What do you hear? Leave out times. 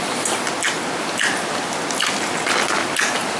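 Close-up crunching and chewing of crispy fried chicken chop.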